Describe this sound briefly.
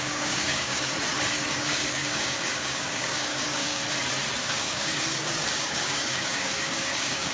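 Wooden round-rod sanding machine and double-end cutting machine running steadily: a constant motor hum under a loud, even hiss of machining.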